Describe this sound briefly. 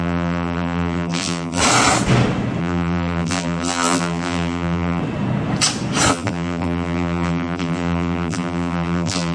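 Close-up eating sounds.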